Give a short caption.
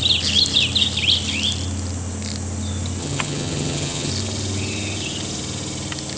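Outdoor riverside ambience.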